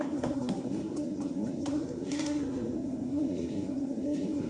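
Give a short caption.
A paintbrush dabbing and scraping paint onto a car's steel sill, a scatter of faint short ticks and strokes, over a steady hum.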